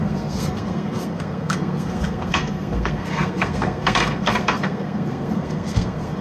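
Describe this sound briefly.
Scattered small clicks and taps of hands handling a plastic mini RC drift truck while feeling for its power switch.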